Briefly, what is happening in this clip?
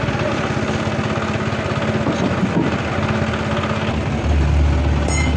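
An engine idling steadily.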